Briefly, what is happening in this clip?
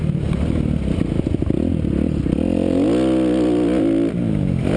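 Kawasaki KX250F single-cylinder four-stroke dirt bike engine revving up and down over and over, rising on the throttle and dropping off as the rider shifts and rolls off around a motocross track.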